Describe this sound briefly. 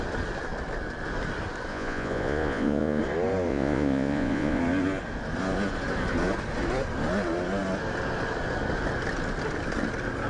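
Dirt bike engine ridden hard around a motocross track, heard from on board: the revs climb and drop over and over as the rider accelerates and shifts, over a steady rushing noise.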